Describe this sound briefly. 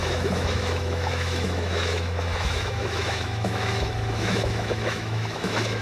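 Wind buffeting the microphone in a steady low rumble, with water splashing irregularly as several people wade through ankle-deep seawater on the mudflats.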